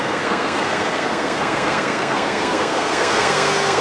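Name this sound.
ambience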